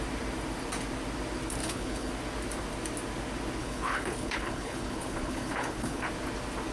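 Irregular light taps and clicks as a kitten paws at small objects on a desk, knocking a plastic pen and a rubber toy about, over a steady low hum.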